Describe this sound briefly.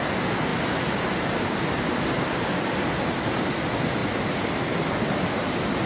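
Steady rushing of a fast, rocky white-water mountain stream.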